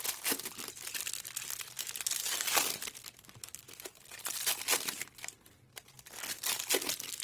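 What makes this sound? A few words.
wrapper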